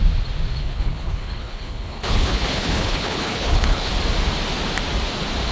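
Wind buffeting the microphone with a low rumble. A louder, steady rushing hiss of wind comes in suddenly about two seconds in.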